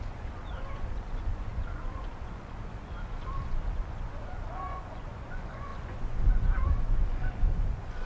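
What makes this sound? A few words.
goose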